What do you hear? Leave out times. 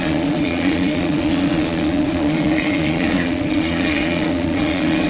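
Spray-booth machinery running with a loud, steady hum and a constant droning tone, with short bursts of higher hiss now and then.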